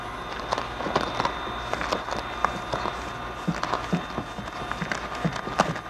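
Avery SW900 matte metallic green vinyl wrap film being handled and laid onto a car door: scattered small crinkles and clicks, a few soft low thuds, over a steady low hum.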